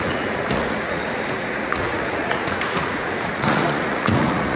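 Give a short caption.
Table tennis rally: the celluloid ball clicking off the bats and the table in a quick, irregular series of sharp ticks, over the steady background noise of a large hall.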